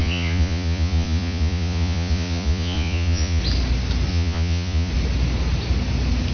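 Steady low outdoor rumble with several short bird chirps scattered through it, and a couple of faint clicks.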